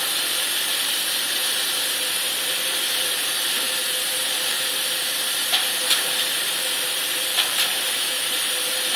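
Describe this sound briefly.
Steady hiss and machine hum around a tilting sorghum cooker as it is tipped to pour the cooked grain.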